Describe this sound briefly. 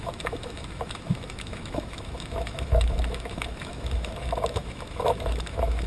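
Muffled underwater sound through a camera's waterproof housing: scattered irregular clicks and knocks over a low, steady water noise.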